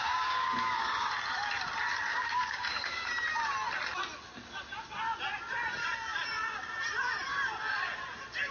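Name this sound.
voices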